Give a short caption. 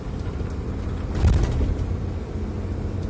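Isuzu FVR truck's six-cylinder diesel engine running while the truck is driven, heard inside the cab as a steady low rumble.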